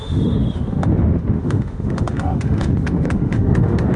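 Wind buffeting the camera microphone outdoors as a low, continuous rumble. A high, steady whistle-like tone sounds for most of the first second, and a run of sharp clicks follows through the middle.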